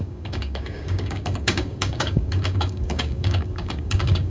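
Computer keyboard keys clicking in a quick, uneven run of typing, one keystroke after another for a few seconds.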